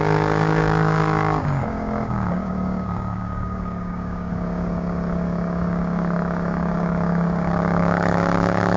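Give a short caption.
Yamaha MT-07's 689 cc parallel-twin engine through an Arrow full exhaust system, ridden on the road. Several times it opens up and gets louder.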